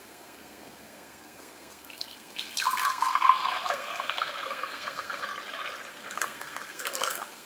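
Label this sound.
pouring water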